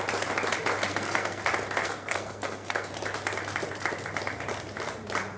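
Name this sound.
applause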